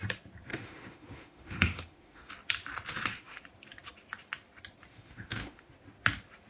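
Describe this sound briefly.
Sheet of d-c-fix sticky-back plastic with its backing paper rustling and crinkling as it is handled and smoothed on the workbench top, with scattered knocks and clicks at irregular intervals.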